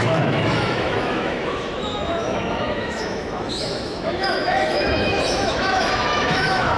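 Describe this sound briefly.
A basketball bouncing on a hardwood gym floor during play, with players and spectators calling out in the echoing gym.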